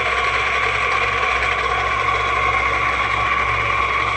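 Seong Kwang SKR-1000 radial arm drill with its spindle running steadily at its maximum speed of 1250 rpm: an even whine over a low hum.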